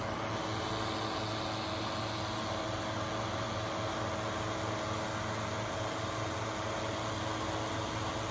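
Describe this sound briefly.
Engine-driven inflator fan running steadily, blowing cold air into a hot air balloon envelope on the ground: a constant engine drone with a steady hum.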